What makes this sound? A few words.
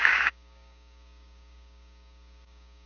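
audience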